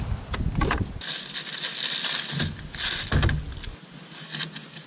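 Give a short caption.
A knife cutting mullet fillets into bait chunks on a plastic cutting board, heard as scattered light clicks and taps.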